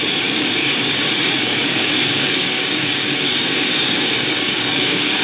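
Electric food processor running steadily, its blade whirring through a batter of eggs, banana and oats.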